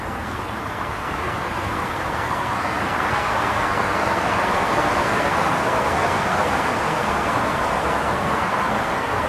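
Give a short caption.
Outdoor ambience: a steady wash of noise with no distinct events.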